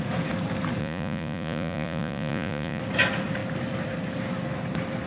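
Steady low rumble and hum of the moored passenger ship Umsini's machinery running, with one brief sharp sound about two and a half seconds in.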